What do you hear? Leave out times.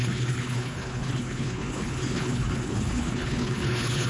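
Riding lawn mower engine running steadily as the mower drives over and mulches dry leaves.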